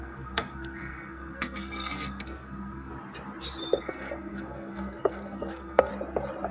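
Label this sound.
spoon stirring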